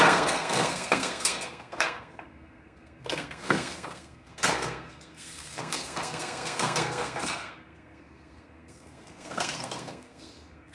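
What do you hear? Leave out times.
Irregular knocks, scrapes and clatters from the powder-coated steel baskets of an IKEA Raskog cart and from tools being shifted about on a worktable, coming in short bursts with brief pauses between them.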